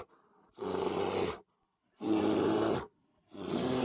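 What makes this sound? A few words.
animal roar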